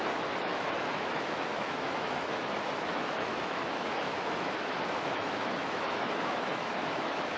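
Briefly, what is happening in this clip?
Big whitewater river rapids rushing, a loud, steady, unbroken noise of churning water.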